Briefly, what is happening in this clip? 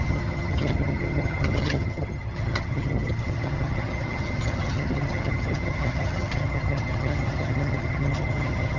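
Fishing boat's engine running steadily: a loud, constant low drone with a thin high whine over it, and a few faint clicks as the catch is handled on deck.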